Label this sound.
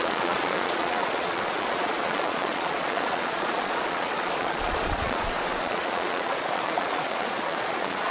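stream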